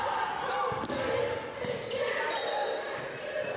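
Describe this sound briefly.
Live gym sound at a basketball game: a basketball bouncing on the hardwood court as it is dribbled, with unclear voices from players and spectators echoing in a large gymnasium.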